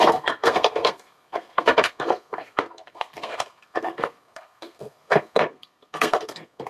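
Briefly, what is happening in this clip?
Plastic makeup compacts, lipstick tubes and cosmetic cases clicking and clattering against each other as they are picked up and set down in a drawer organizer. The clicks come in quick runs.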